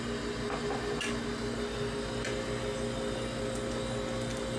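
Hot fat in a cast-iron frying pan spitting with a few sharp ticks and pops, over a steady low electrical hum.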